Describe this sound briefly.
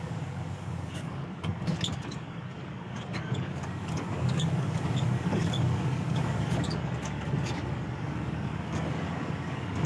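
A vehicle driving over a rough gravel and dirt road, heard from inside: a low engine drone that swells and fades over steady tyre and road noise, with scattered clicks and knocks from the jolting over stones.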